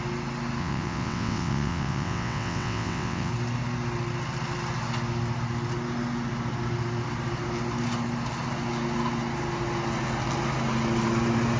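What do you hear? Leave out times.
Grillo Climber MD22 ride-on mower's 22 hp engine running as it mows a lawn.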